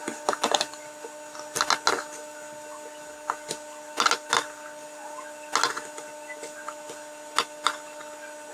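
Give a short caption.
Small sharp clicks and taps at irregular intervals from metal tweezers and a small circuit board being handled on a work surface, as tiny surface-mount LEDs are placed and soldered. A faint steady hum runs underneath.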